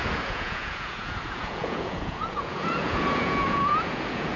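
Small ocean waves breaking and washing up the sand at the water's edge, with wind buffeting the microphone.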